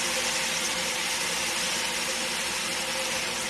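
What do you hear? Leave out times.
Washed spinach hissing and sizzling as it wilts in a hot, dry nonstick pan, over a steady low hum.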